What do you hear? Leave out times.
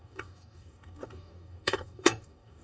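Scattered metallic clinks and clicks of steel lug nuts being threaded onto a tractor's rear wheel studs and snugged with a long-handled lug wrench.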